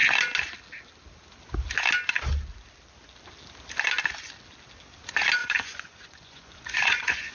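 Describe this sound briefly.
Caulking gun loaded with a tube of roofing tar, its trigger squeezed again and again to lay a bead of tar along a cast iron pipe.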